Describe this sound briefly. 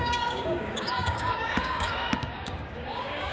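A basketball bouncing on a hardwood court amid the live sound of a game in a large gym, with players' and spectators' voices throughout.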